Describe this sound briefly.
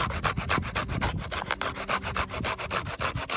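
Fresh coconut flesh being grated on a hand-held metal grater over an aluminium bowl: quick rasping strokes in a steady rhythm.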